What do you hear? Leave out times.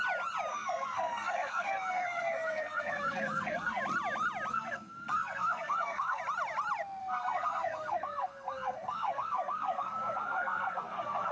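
Several police motorcycle sirens sounding at once.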